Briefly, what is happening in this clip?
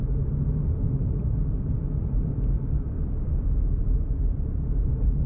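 Daihatsu Mira Tocot kei car driving along a road: a steady low rumble of engine and tyres.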